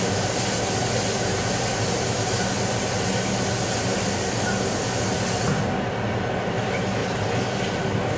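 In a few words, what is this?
machine hum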